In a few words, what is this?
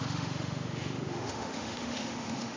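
rumble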